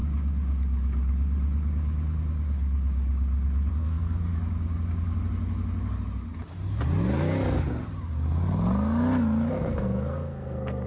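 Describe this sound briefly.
Off-road Jeep engines running in snow.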